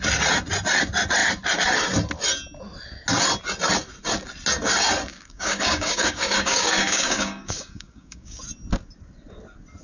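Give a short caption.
A metal spatula scraping rapidly over flatbread on a round iron griddle in two long runs of rasping strokes.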